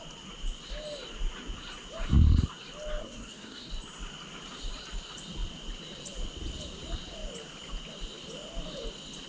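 Wild animals calling: many short rising-and-falling calls repeat about once a second over a steady high drone. One low thump about two and a half seconds in is the loudest sound.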